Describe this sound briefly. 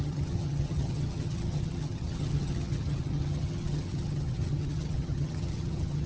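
Cabin sound of a Tesla electric car driving in heavy rain: a steady low rumble of tyres on the wet road, with rain on the car and a few louder bumps now and then.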